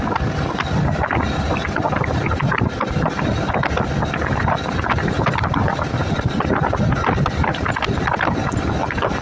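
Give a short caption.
Wind buffeting the microphone of a moving Yamaha motorcycle in irregular gusts, over the steady running of the bike and road noise.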